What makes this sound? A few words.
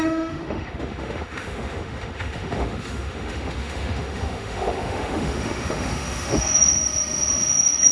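locomotive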